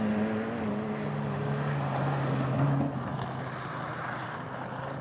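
Rally car engines running hard on a gravel stage. A higher engine note fades out about one and a half seconds in, while a lower one carries on.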